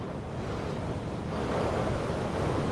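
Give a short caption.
Sea waves washing in and drawing back in slow swells, with wind on the microphone.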